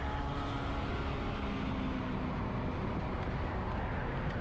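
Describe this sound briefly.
Yamaha Grand Filano Hybrid scooter's 125 cc single-cylinder engine running steadily on the move, with wind and road rush on the camera and passing traffic.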